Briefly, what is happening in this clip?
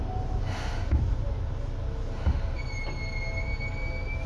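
Onboard running sound of a Seibu 2000-series electric train (set 2057F): a steady low rumble.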